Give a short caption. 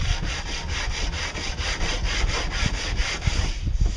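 Sandpaper rubbed by hand along a fiberglass boat pontoon hull, steady rasping strokes.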